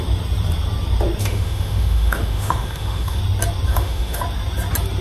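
Scattered light clicks and taps, irregular in timing, as a silicone spatula stirs a pot of sauce and scrapes cream out of a small can, over a steady low hum.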